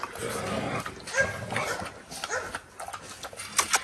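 French bulldogs vocalizing: several short calls that rise and fall in pitch, over a low rough rumble. A few sharp clicks come near the end.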